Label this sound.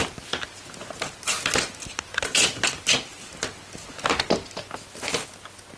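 paper bag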